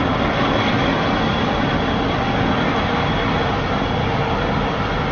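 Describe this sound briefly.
High-speed catamaran ferry's engines running.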